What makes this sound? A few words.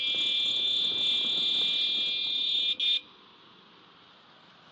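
motorcycle horn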